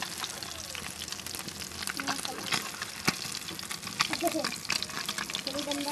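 Tilapia frying in hot oil: a steady sizzle with frequent small crackling pops.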